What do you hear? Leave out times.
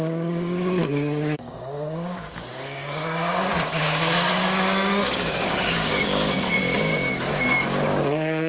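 Rally cars at full throttle on a gravel stage, one after another. The engine note climbs and drops again and again as they shift through the gears, with sudden jumps where one passing car gives way to the next.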